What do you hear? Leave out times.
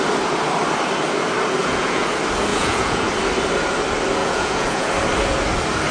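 Rolls-Royce Trent 1000 turbofans of a Boeing 787-8 Dreamliner on its landing rollout, spoilers up: a steady jet roar.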